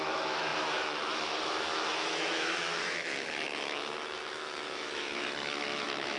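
A pack of speedway motorcycles racing round the track, their single-cylinder methanol engines running together. Several engine notes rise and fall across one another as the bikes pass.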